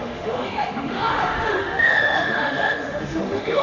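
A rugby referee's whistle blown once, a steady high note lasting about a second, stopping play at a ruck. Spectators' chatter runs underneath.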